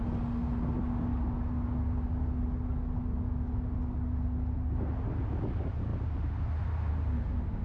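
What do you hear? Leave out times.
Open-top double-decker tour bus driving through city traffic, heard from its upper deck.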